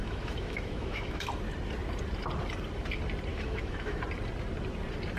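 A man chewing a mouthful of burrito, with scattered soft wet clicks and smacks of the mouth over a steady low background hum.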